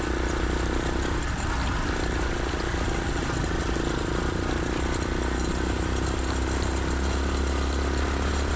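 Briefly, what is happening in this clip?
Redcat CT70-clone mini bike's small single-cylinder four-stroke engine running under way.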